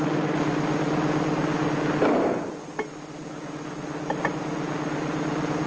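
Steady low electrical-machinery hum of the submarine's reactor-room ambience. About two seconds in comes a short rush of noise and a sharp metallic clank as the bulkhead hatch door shuts, after which the hum carries on more quietly with a few faint clicks.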